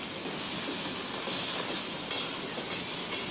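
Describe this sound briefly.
Loaded freight train of covered hopper cars rolling past, the steady clatter of steel wheels on the rails and over the grade crossing.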